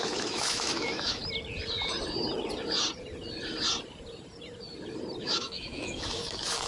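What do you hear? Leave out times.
Small songbirds chirping and warbling again and again, over a steady rustling of wind through the grass and reeds.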